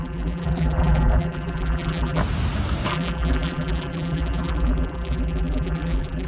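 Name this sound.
ship breaking ice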